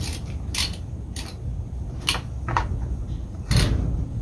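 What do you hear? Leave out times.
Scattered clicks, taps and short scrapes of hard plastic parts being handled and fitted together on an Oregon CS1400 electric chainsaw, over a low rumble.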